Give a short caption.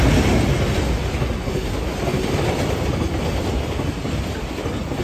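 Container freight train hauled by an EF510 electric locomotive approaching and passing close by, its container flatcars rolling past on the rails.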